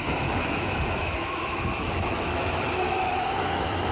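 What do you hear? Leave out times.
Toei Asakusa Line subway train running along the platform, a steady loud rumble of wheels on rail with a faint motor whine.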